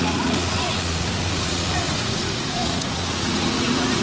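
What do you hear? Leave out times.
A motor vehicle's engine running steadily, with a low hum that shifts slightly in pitch, under faint distant voices.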